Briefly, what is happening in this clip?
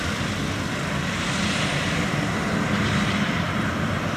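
John Deere 9520RX quad-track tractor's engine running steadily under load while pulling a fertilizer spreader, a continuous mechanical drone.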